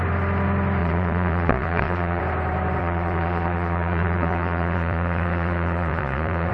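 Steady low hum with a couple of faint clicks about one and a half seconds in.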